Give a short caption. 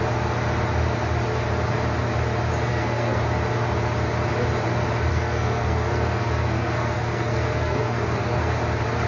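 A steady low machine hum with a constant hiss, unchanging throughout, like a fan or air conditioner running.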